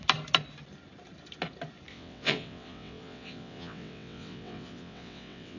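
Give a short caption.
Cooking utensils being worked.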